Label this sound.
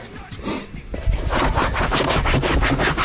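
rubbing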